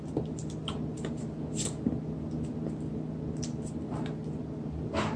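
Hands tapping and brushing against each other while signing in sign language: scattered soft clicks and taps, with a brief rustle about one and a half seconds in and another near the end, over a steady low hum.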